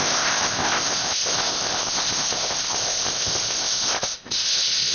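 Aluminium pressure cooker letting off steam under its weight valve: a loud, steady hiss, the cooker's whistle that marks it has come up to pressure. The hiss breaks off briefly just after four seconds in and then resumes.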